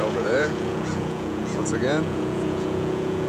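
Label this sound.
traffic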